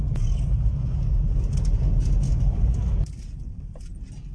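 Low rumble of a car driving on a rough dirt road, heard inside the cabin. About three seconds in it drops abruptly to a quieter background with a few faint clicks.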